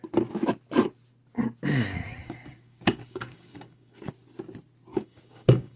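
Cardboard collector-box parts being handled: a string of light knocks, taps and scrapes as the box's cardboard tray and insert are lifted and set down, the sharpest knock a little before the end, with a short rubbing of cardboard near the end.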